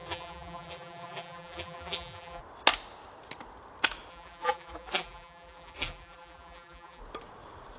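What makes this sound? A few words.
hatchet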